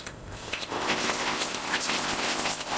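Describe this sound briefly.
A plastic bag rustling.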